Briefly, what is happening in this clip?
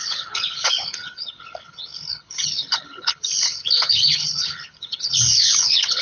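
Small birds chirping throughout: many short, high chirps overlapping one another.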